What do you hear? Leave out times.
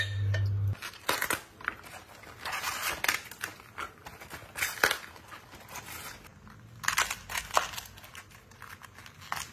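Chef's knife slicing through crisp savoy cabbage leaves on a wooden chopping board.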